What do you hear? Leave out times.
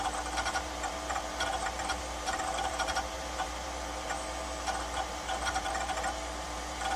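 A small machine chattering rapidly over a steady electrical hum.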